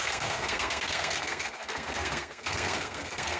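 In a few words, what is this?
pigeon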